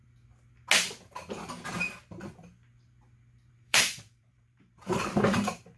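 Corded electric staple gun firing twice, about three seconds apart, driving staples through a towel into a wooden post. Each sharp snap is followed by the rustle of the towel being pulled and handled.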